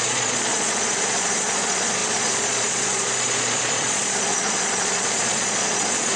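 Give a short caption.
Atlas lathe running while a hand-fed parting tool cuts off half-inch round steel, loud and rattly with a lot of vibration from the cut. A steady high-pitched whine sits over the machine noise.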